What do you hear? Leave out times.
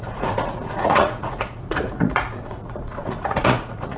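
A Funko Pop cardboard box being handled and worked open by hand: an irregular string of rustles, taps and clicks against the packaging as it resists opening.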